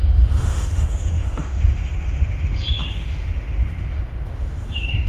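Low rumble of wind on the microphone, with faint high bird calls over it: a few short chirps and a long thin whistle lasting a few seconds.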